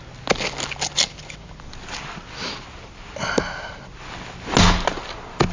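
Small axe splitting a round of firewood stood on end. A few light wooden knocks as the round and blade are set, then two sharp chopping blows about a second apart, the first the louder.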